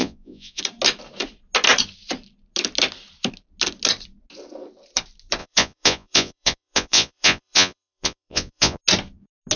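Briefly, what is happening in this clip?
Small magnetic balls snapping together.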